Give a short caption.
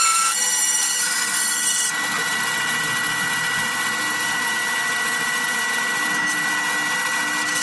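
Bandsaw running, its blade cutting a curve through a wooden board.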